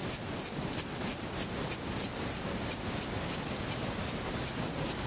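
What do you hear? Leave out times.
Male Thyreonotus corsicus bush cricket stridulating, rubbing its reduced wings together: a steady, high-pitched, finely pulsed trill.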